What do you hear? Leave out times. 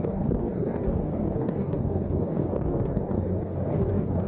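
Wind buffeting the microphone of a camera mounted outside a moving car, with steady road and drivetrain noise and a low hum underneath.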